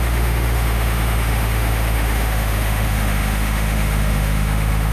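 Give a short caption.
1948 Bedford truck's six-cylinder petrol engine idling steadily. The idle fluctuates a little, which the owner puts down to a badly worn carburettor.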